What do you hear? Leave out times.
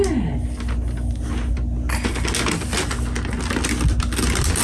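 Wrapping paper being torn and crinkled off a gift in three bursts.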